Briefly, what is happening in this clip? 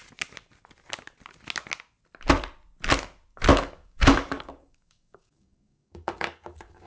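Blue slime being squeezed, pulled and stretched in gloved hands: a run of sticky, wet pops and squelches.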